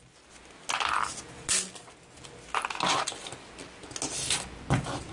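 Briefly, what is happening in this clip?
Small pieces of sorghum-pith craft stick being handled and set down on paper: soft rustling with a few sharp clicks.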